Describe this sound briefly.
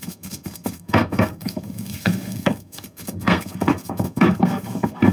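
Spatula folding chopped vegetables into a thick batter in a stainless steel bowl: wet stirring with irregular knocks and scrapes of the spatula against the bowl.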